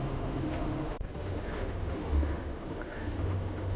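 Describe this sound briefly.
Cauliflower and potato curry simmering in a pan on a gas stove, bubbling steadily with small pops.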